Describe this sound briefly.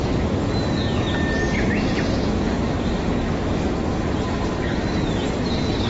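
Birds chirping over a steady low outdoor rumble.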